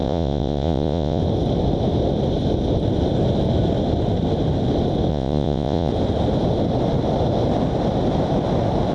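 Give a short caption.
Honda Civic FD2 Type R rally car at speed, heard as a steady rush of wind and road noise over the onboard camera's microphone.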